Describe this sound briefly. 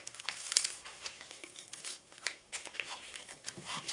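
Protective plastic film being peeled back from the sticky adhesive surface of a diamond painting canvas, crackling and crinkling irregularly as it pulls away.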